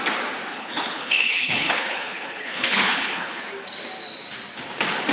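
Squash rally: the ball cracks off rackets and walls several times, with sneakers squeaking on the wooden court floor.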